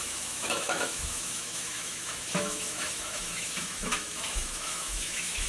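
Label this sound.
water tap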